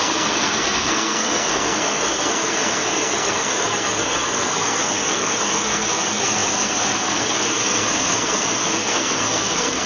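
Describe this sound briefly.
Steady rushing cockpit noise of an A-10 Thunderbolt II in flight: airflow over the canopy and the whine of its twin General Electric TF34 turbofan engines.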